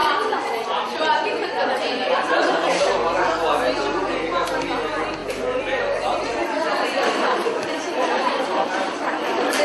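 Speech: a woman and then a man talking into an interviewer's microphone, with the chatter of other people behind.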